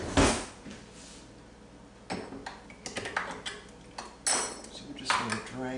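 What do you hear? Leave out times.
Metal spoon and tin cans clattering on a counter: a spoon clinking against an opened can of corn as its lid is lifted.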